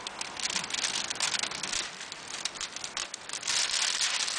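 Old window tint film being peeled slowly off a truck's window glass, the plastic crackling and crinkling as the adhesive lets go, with irregular sharp ticks and a few louder pops.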